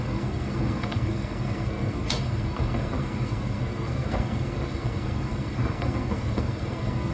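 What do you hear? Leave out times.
A steady low hum runs throughout.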